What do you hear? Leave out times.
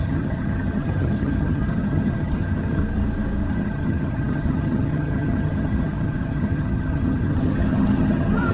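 Mercedes-Benz Citaro city bus's diesel engine idling steadily, with a faint steady high whine over the low hum.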